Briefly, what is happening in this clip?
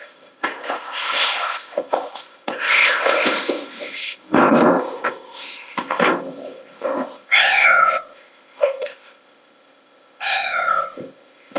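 A house cat meowing several times, pestering to be let out. Between the meows, book pages rustle as they are turned.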